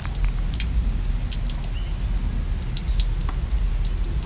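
Scattered small drips and ticks of water falling from the pickup truck onto wet pavement, over a low steady rumble.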